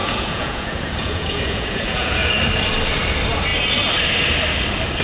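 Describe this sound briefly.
Badminton rally in a sports hall: racket strikes on the shuttlecock.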